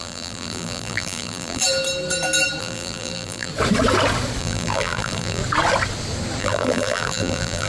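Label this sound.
water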